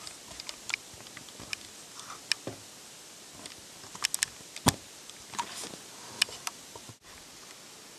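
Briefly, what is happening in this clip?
Irregular sharp clicks and snaps over a steady hiss.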